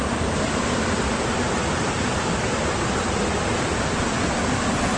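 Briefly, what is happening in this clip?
Shallow mountain stream rushing over rocks and small cascades in a steady flow.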